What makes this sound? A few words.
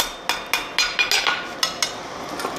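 hammer on anvil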